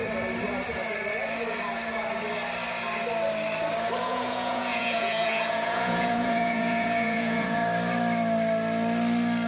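Drift car sliding sideways with its engine held at high revs and its tyres squealing, a steady sustained note that grows louder as the car comes closer.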